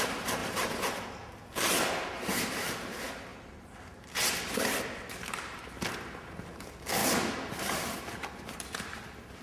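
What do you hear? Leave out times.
Handling noise from a flexwing microlight wing's fabric bag and tie straps: several separate rasping, rustling bursts as the straps are pulled open and the sail fabric is moved, with steps on the floor in between.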